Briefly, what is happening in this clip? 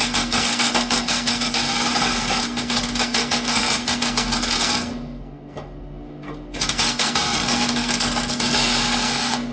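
MIG welder laying rosette (plug) welds in the sheet-steel floor pan of a 1958 VW Beetle: two runs of steady arc crackle with a hum under them.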